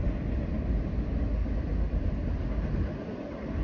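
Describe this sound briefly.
Freight train of autorack cars rolling past, a loud, steady noise of steel wheels running on rail, with a few brief dips in the low rumble.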